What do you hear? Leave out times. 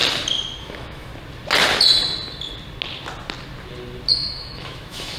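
Badminton rackets striking the shuttlecock during a rally: about five sharp hits.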